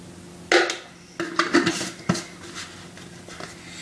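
Knocks and clatter of a scoop and supplement containers handled on a kitchen counter while measuring out powder. One sharp knock about a second in is followed by a quick run of lighter knocks and clicks.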